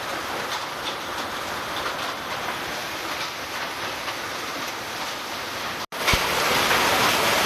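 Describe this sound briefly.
Hailstones and heavy rain pelting a wet, water-covered street in a dense, steady crackling patter.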